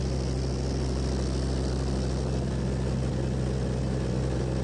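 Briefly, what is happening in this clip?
Truck engine running at a steady pace, a constant low drone with road and wind noise, heard from inside the moving vehicle.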